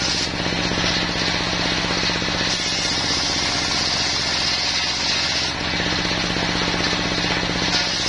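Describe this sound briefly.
Portable circular sawmill run by a stationary diesel engine: the engine runs steadily while the large blade rips wadang planks.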